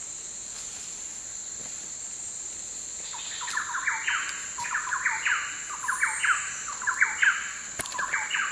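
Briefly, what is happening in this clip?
Steady high-pitched drone of an Amazon rainforest insect chorus.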